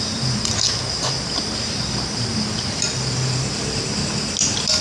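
A metal spoon tapping a few times against a glass bowl while eating, two sharper clicks near the end, over a steady high chirr of crickets.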